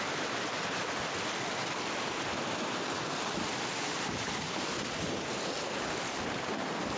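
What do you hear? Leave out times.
Whitewater rapids rushing and churning around an inflatable raft: a steady rush of water.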